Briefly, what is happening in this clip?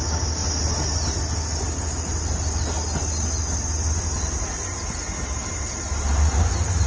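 A limited express diesel train (JR West KiHa 189 series) running slowly over a viaduct.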